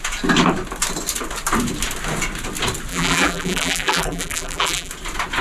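Irregular scuffs and knocks of shoes and hands on rock and timber as a person climbs a steep mine incline, with a short breath or grunt about half a second in.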